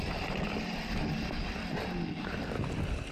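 Light rustling and small clicks of hands handling a fish and tackle close to the microphone, over a low steady rumble.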